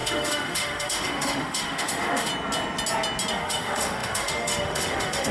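CSX intermodal freight train running past a road grade crossing: a steady rumble of the train with a fast, even series of high ticks, about five a second, over it.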